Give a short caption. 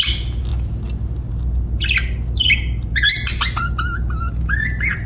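Pet budgerigars chirping and chattering: bursts of high, fast-varying warbles and chirps with short pauses between them.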